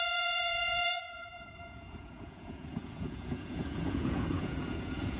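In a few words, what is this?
train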